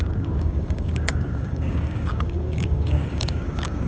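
Two kittens chewing dry kibble, with scattered small crunches, the sharpest about a second in, over a low steady background rumble.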